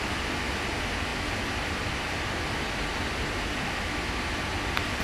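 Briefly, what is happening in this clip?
Passenger train running, a steady low rumble heard from inside the carriage.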